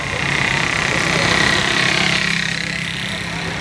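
Busy street ambience of traffic and crowd voices, with a vehicle swelling past around the middle.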